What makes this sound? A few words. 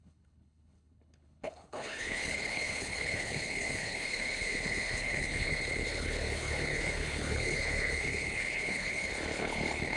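buffer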